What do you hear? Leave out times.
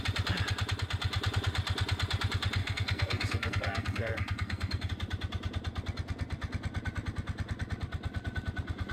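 Polaris side-by-side's engine running steadily, a rapid even run of firing pulses heard from the cab.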